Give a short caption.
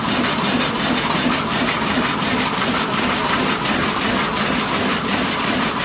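Tongda TD-798 jute rapier loom running at 180 rpm while weaving heavy jute sacking: a steady, fast clatter with an even beat that does not change.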